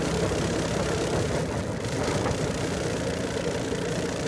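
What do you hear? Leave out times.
A small engine running steadily at an even, low speed throughout, with a constant hiss over it.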